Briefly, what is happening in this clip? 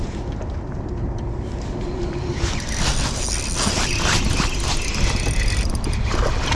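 Steady low wind rumble on the microphone, with a faint hum from the boat's bow-mounted electric trolling motor.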